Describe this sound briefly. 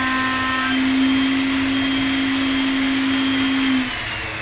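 Table-mounted router spinning up.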